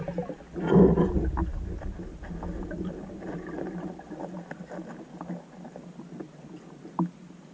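Muffled underwater sound heard through a camera's waterproof housing: a swell of water noise about half a second in, then scattered faint clicks and knocks as a diver handles an object picked up from the bottom.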